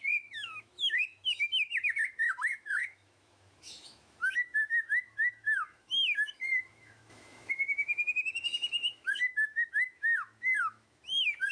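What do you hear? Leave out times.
White-rumped shama (murai batu) singing in bursts of rapid, varied whistled phrases with short pauses.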